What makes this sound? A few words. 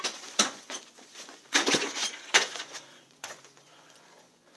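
footsteps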